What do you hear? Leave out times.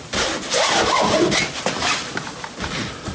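A clothes iron rubbing and scraping as it is pushed over taut Dacron boat-skin fabric to heat-shrink it, with the fabric rustling and crinkling in irregular strokes.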